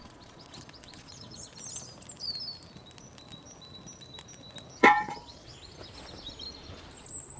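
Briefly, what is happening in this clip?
Pork loin sizzling on a Firebox stove's grill grate over a wood fire, a steady hiss.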